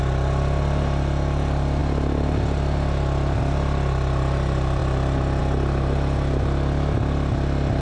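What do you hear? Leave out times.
ATV engine running at a steady, even speed as the quad is ridden along a dirt trail, with a few light knocks now and then.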